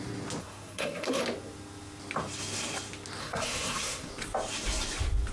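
Light clicks and knocks, roughly one a second, from a metal lathe's four-jaw chuck being turned by hand and its jaws adjusted while the work is set off-centre to cut an eccentric.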